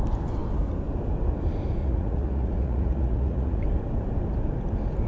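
Wind buffeting a camera microphone: a steady, loud low rumble.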